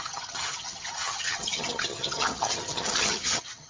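Kitchen tap water running into the sink while dishes are washed by hand; the water stops a little before the end.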